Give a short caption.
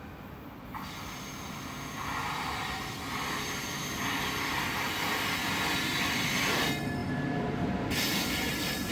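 JR West EF65 electric locomotives' horn.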